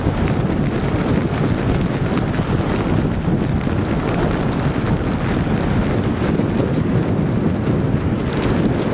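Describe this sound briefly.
Strong blizzard wind buffeting the microphone: a loud, steady rush of noise, heaviest in the low end, with no let-up.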